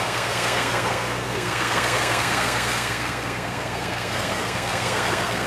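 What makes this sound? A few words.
waves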